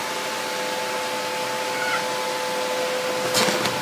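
Domestic cat making a faint short call about halfway through, then a brief, louder, noisy cry near the end, over a steady electrical hum.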